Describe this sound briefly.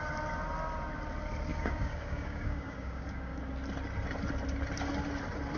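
Off-road vehicle engine running steadily with a low rumble.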